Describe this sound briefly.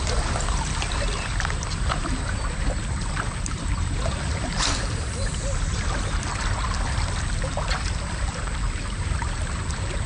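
Waterside outdoor ambience: a steady low rumble, like wind on the microphone, with faint water sounds and scattered light ticks and rustles from the angler's handling of his fishing rod and reel.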